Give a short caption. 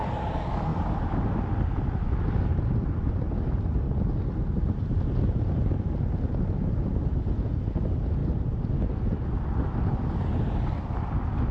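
Wind buffeting the microphone of a camera on a moving vehicle: a steady low rumble mixed with road noise.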